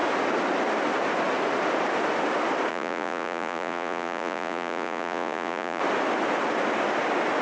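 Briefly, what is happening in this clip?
Ocean surf washing onto a sandy beach.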